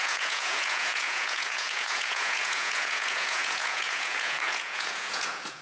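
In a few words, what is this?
audience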